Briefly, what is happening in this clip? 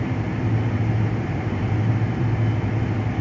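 Jet airliner cabin noise on the ground with the engines at idle: a steady low hum with a slight regular throb, over a constant rushing hiss.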